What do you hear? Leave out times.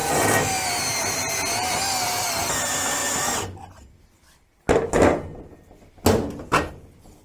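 Handheld portable band saw cutting through 1-inch square steel tubing.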